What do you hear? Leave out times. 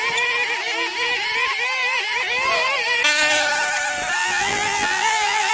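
Several brush cutters running at high speed together, their engine whines overlapping and wavering in pitch.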